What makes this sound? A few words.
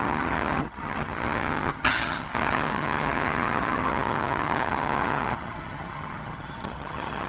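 road traffic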